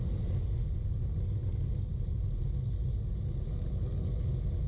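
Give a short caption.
Wind buffeting the microphone of a camera riding along on a fast bicycle descent: a loud, steady low rumble that never lets up.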